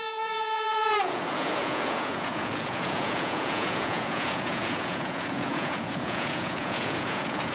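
Vande Bharat trainset's horn sounding as the train approaches head-on on the next track. The horn is steady, then drops in pitch and stops as the front passes, just under one and a half seconds in. The loud rush of the trainset's coaches speeding by close alongside follows.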